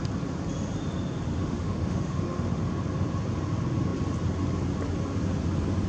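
Steady low rumble and hiss of outdoor background noise, with a few faint ticks.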